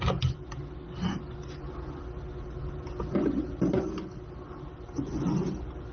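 A few sharp clicks and knocks, the loudest pair about three and three and a half seconds in, over a faint steady hum.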